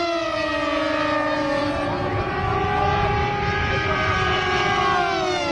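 Several Velocity 50 delta model planes with high-revving nitro engines flying past together, their overlapping engine notes slowly falling in pitch, one dropping more steeply near the end.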